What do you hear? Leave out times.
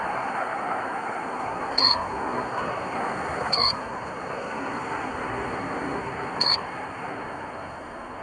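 Killdeer calling.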